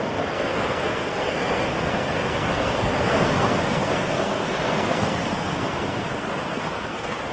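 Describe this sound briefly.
Ocean surf breaking on a beach.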